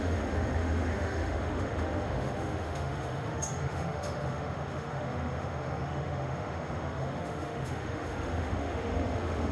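Steady low rumble of a pot of macaroni at a rolling boil on a lit gas burner. Two brief high chirps come about three and a half seconds in.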